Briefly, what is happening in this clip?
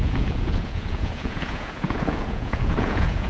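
Wind rumbling over the microphone of a camera carried on a mountain bike riding a trail, with short knocks and rattles from the ground.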